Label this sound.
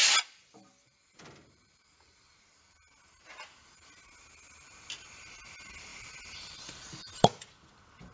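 air gun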